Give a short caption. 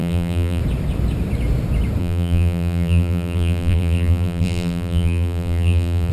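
Outdoor ambience of many small birds chirping and singing in short repeated calls, over a steady low rumble.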